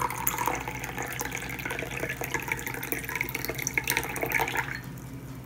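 Tea poured in a steady stream from a pitcher into a glass teacup, splashing and bubbling in the cup; the pouring stops about four and a half seconds in.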